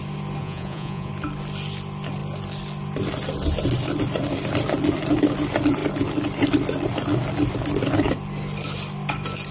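Wire whisk beating cake batter in a glass bowl: quick, light ticking and swishing of the wires through the batter and against the glass. It grows louder about three and a half seconds in and eases off near the end.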